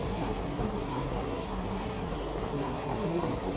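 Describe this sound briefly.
New York City Subway train running past the platform at speed.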